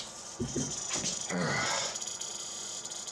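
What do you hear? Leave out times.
Metal knocks and clanks of hot knife blades being handled and pressed between metal quench plates in an arbor press.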